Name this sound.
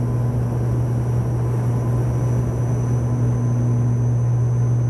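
airplane cabin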